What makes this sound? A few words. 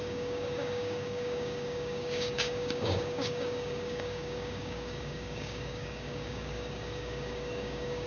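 lovebird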